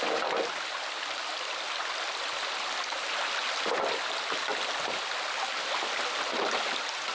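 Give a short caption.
Stream water running steadily, with a few brief knocks and rubs now and then.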